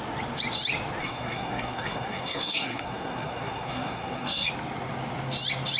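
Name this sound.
bird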